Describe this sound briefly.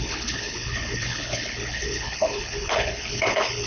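Wooden spatula stirring, scraping and tapping irregularly against a nonstick wok as blended spice paste fries in oil with a faint sizzle.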